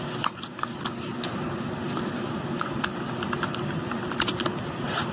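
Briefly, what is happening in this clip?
Small plastic clicks and taps of a handheld fan remote control being handled while its 12-volt battery is fitted and the battery cover is put back. Scattered light clicks throughout.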